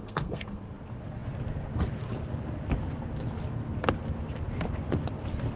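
Low wind rumble on the microphone beside a docked sailboat, with a few faint, light knocks every second or so.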